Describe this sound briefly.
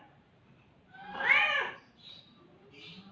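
Domestic cat meowing over and over.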